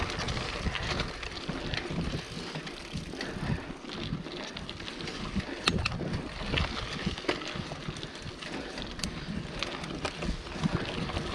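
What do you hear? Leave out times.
Mountain bike riding fast down a dirt forest trail: tyres rolling over dirt and roots, the bike rattling with many sharp clicks and knocks over bumps, and wind buffeting the microphone.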